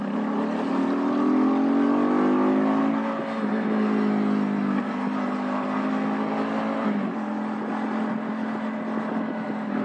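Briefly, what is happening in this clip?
Vitacci XMT 250 motorcycle engine accelerating through the gears, heard from the rider's seat.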